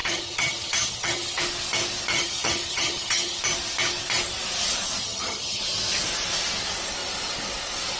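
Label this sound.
hammer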